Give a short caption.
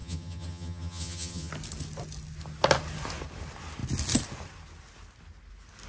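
Tangled costume-jewelry chains, pendants and beads clinking and jingling faintly as they are handled and picked apart, with scattered sharper clicks.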